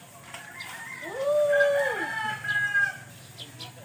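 A rooster crows: one long crow starting about a second in that rises, holds and falls away, with a second, higher-pitched crow overlapping it and running on about a second longer.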